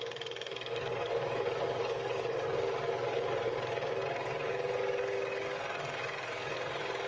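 Hegner scroll saw running with a number 5 Pegas modified geometry blade, cutting letters out of pine; a steady fast buzz of the reciprocating blade that stops sharply near the end.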